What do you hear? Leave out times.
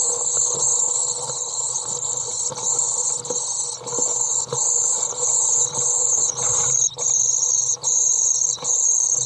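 Common swifts calling inside a nest box.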